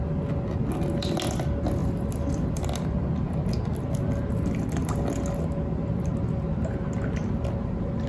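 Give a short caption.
Water poured slowly from a plastic cup, splashing faintly onto a maple cutting board, with small scattered drips and patters.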